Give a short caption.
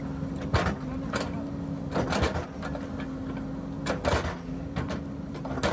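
JCB backhoe loader's diesel engine running with a steady droning tone as the backhoe digs, its steel bucket knocking and scraping against river stones and gravel at irregular moments.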